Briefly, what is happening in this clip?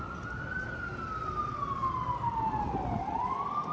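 Emergency vehicle siren wailing.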